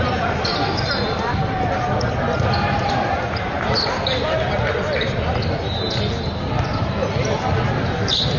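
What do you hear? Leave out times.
Basketball bouncing on a hardwood court amid the echoing voices and chatter of a large gym hall, with a few short high squeaks.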